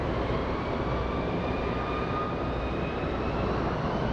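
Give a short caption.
Jet airliner engines running loud and steady.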